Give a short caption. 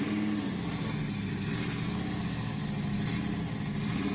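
1972 Dodge Demon's 340 small-block V8 running loud through its exhaust at idle.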